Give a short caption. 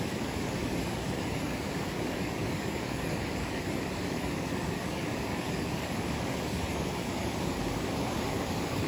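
Fast-flowing mountain river rushing over rocks and small rapids: a steady, full rush of water with no breaks.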